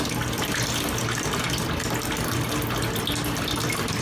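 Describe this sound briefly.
Water running into a blue bowl concentrator and swirling around the bowl while it streams out of the drain fitting into a sink, a steady splashing rush over a low, even hum.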